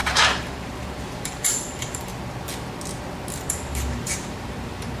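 Light metallic clinks and ticks of a wrench on the rear brake caliper's bleeder screw as it is tightened back up after bleeding, over a low steady hum that stops about three and a half seconds in.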